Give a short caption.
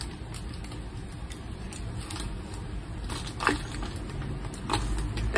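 Plastic bag and paper wrapping rustling and crinkling as food is picked apart by hand inside it.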